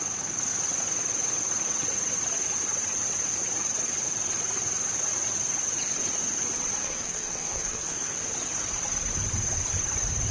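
Rainforest insects droning, a steady high-pitched tone. A low, uneven rumble builds up near the end.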